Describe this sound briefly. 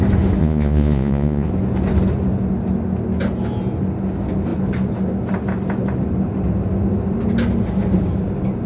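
Inside a Nissan Diesel ADG-RA273MAN city bus: the diesel engine running with a steady drone, heard from the passenger cabin.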